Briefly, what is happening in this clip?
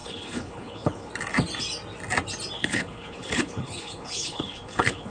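Kitchen knife chopping red chili peppers into small pieces on a wooden cutting board.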